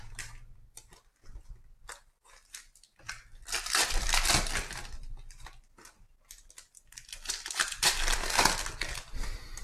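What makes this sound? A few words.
foil wrapper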